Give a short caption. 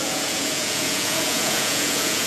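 Steady rushing hiss during TIG welding of a 2-inch stainless steel pipe in the 6G position, with a faint thin tone that comes and goes.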